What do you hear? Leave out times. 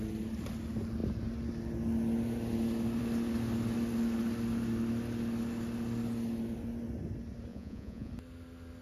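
The outboard motor of a 1994 Nitro bass boat running with the boat under way, water rushing along the hull.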